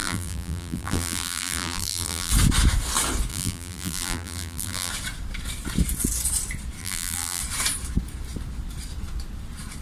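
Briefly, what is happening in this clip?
Rustling and crackling of a self-adhesive PVC sealing strip handled by hand: snipped with scissors, peeled from its backing and pressed down. It comes in intermittent short swishes with a few light clicks.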